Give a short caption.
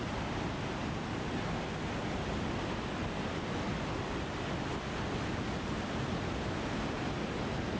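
Whitewater rushing over a river weir: a loud, steady rushing noise that never lets up.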